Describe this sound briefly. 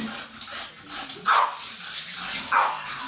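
Dog barking, about five short barks at irregular intervals.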